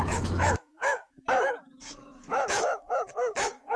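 A dog barking repeatedly, about ten short barks in an uneven run. A low steady hum stops abruptly about a second in, leaving the barks against silence.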